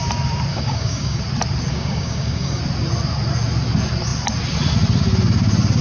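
Steady chirring of insects in the forest, over a low rumble, with two sharp clicks, about one and a half and four seconds in.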